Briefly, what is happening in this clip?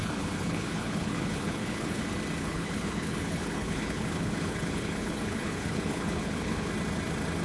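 Steady aircraft engine and airframe noise heard from inside the cabin: a loud, even low drone with a thin steady whine above it.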